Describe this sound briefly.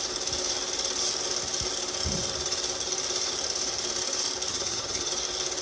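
Cine film projector running: a steady, fast mechanical clatter with a constant hum underneath.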